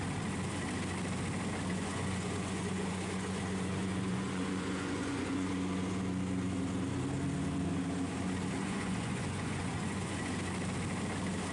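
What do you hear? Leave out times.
Kubota rice combine harvester's diesel engine running steadily under load while it cuts and threshes rice, its pitch shifting slightly a few times.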